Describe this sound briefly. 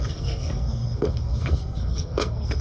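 Packed baking soda being squeezed and crumbled by hand in a plastic tub: faint, irregular crunching with scattered sharp crackles as the clumps break.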